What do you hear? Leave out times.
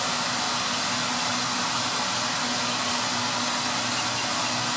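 Model train rolling slowly along the track: a steady whirring hiss with a low hum.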